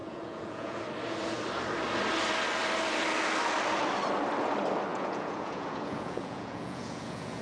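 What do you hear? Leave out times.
BNSF freight train passing close by.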